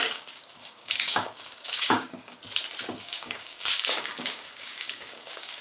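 Plastic wrapping and tape crinkling and tearing as a small wrapped box is pulled open by hand: a run of irregular crackly rustles, the loudest right at the start.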